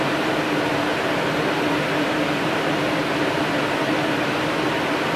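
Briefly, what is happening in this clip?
Steady mechanical hum and hiss, with a low tone held evenly throughout.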